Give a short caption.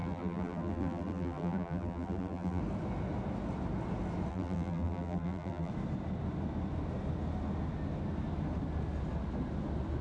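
Tram running along its rails: a steady, loud rumble of wheels on track.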